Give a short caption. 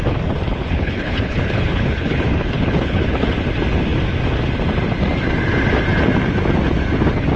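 Honda Hornet 900's inline-four engine running steadily while riding, with wind rushing over the GoPro microphone.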